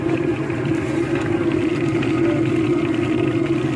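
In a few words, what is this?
skimmer and wok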